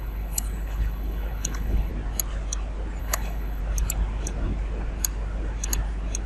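Computer mouse clicking: about a dozen short, sharp clicks at an irregular pace over a faint steady low hum.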